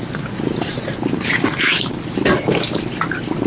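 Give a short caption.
A domestic cat purring, faint and steady, with scattered soft clicks and rustles.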